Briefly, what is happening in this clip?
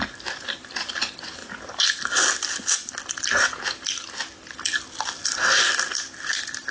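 Close-up eating of raw shrimp in chili marinade: irregular crunches and clicks of biting and chewing, mixed with the crackle of shells being pulled apart by hand.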